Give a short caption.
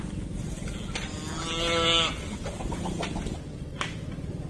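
Calves bawling.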